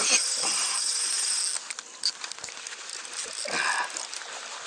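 Fishing reel's drag buzzing loudly as line is pulled off during a fight with a hooked bass, cutting off about one and a half seconds in, followed by scattered clicks and handling noises.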